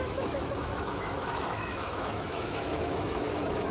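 Rain falling steadily onto standing flood water, a constant even hiss.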